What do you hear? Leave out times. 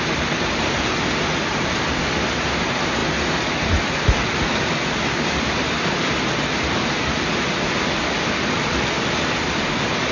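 Steady rain, an even unbroken hiss.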